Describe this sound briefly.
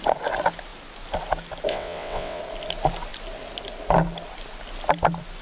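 Muffled, hollow underwater noise picked up by a camera held in shallow seawater during a spearfishing dive. Irregular rushing surges and short groaning tones come with several sharp knocks.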